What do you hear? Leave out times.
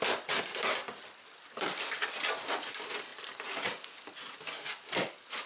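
Scissors cutting and slicing through plastic packing tape on a cardboard box: irregular snips, scrapes and crinkling of tape against the cardboard.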